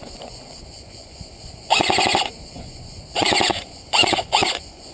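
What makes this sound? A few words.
airsoft gun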